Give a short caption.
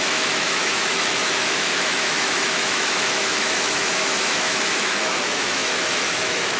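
Web-fed printing press running at speed: a steady, loud machine noise with a constant two-tone hum underneath.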